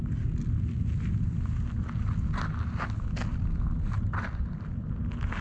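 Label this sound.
footsteps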